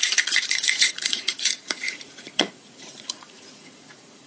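Folded paper slips shaken in a small box, rattling and rustling in a rapid run of light clicks for about two seconds, then one sharper click a little later.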